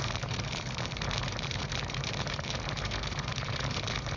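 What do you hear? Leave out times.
Specialized Tarmac SL7 road bike riding over cobblestones, heard through a handlebar-mounted action camera: a steady, dense rattle and rumble from the tyres and frame.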